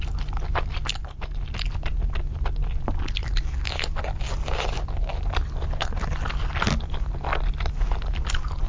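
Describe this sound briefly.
Close-miked biting and chewing of a deep-fried glutinous rice dumpling (ham sui gok): its thin, flaky fried skin crackles, with wet, sticky chewing of the soft rice filling. A steady low hum runs underneath.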